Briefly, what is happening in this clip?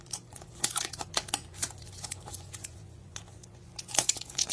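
Printed plastic wrapper being torn and peeled off a plastic surprise egg.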